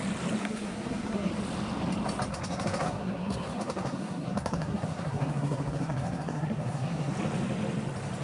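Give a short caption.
A boat engine running steadily at a constant pitch.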